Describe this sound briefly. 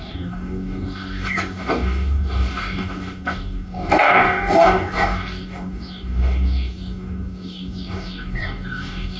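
Cut steel pieces being set down on a square steel tube stringer: a handful of sharp metal clanks.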